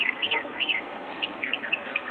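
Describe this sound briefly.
Birds chirping: many quick, high chirps overlapping throughout, with a few light knocks among them.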